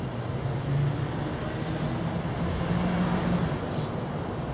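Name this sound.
ambient noise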